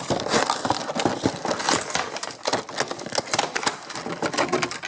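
Clear plastic blister packaging and a cardboard box insert being handled and pulled apart: a dense, uneven run of crinkles, crackles and clicks.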